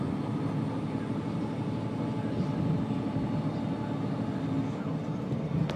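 Steady drone of a semi-truck's diesel engine and tyre noise heard from inside the cab while cruising at highway speed, with one faint click near the end.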